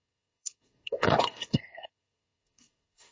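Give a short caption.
Scattered faint clicks and rustles of handling noise coming through a video call.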